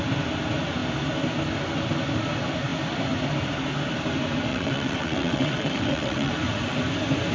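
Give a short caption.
A steady, unbroken mechanical whir, like a fan running, with no changes or distinct events.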